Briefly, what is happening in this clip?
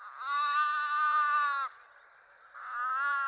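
Nyala calf bleating in distress while caught by a lioness.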